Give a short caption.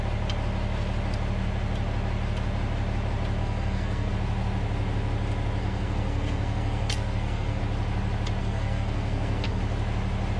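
A small garden tractor's engine idling steadily.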